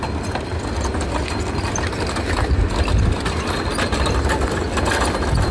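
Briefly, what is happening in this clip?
Footsteps on a gravel path at walking pace.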